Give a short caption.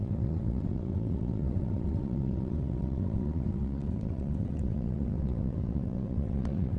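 Inside a jet airliner's cabin during the takeoff roll: the engines running at high thrust with a loud, steady rumble, and a faint whine that slowly rises in pitch as the plane gathers speed down the runway.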